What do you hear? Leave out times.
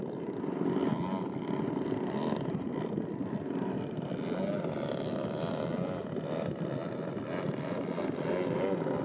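Engine and propeller of an Extra 300 LX radio-controlled aerobatic plane running continuously, the pitch rising and falling as the throttle changes through the manoeuvres.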